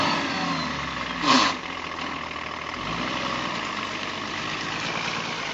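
A 4x4 pickup's engine running at low revs as the truck creeps forward. About a second in there is a short, sharp noise, the loudest moment.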